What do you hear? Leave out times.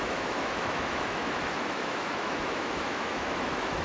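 Steady rushing of a large waterfall, Takakkaw Falls, heard close enough that the falling water fills the sound. A couple of brief low bumps come through late on.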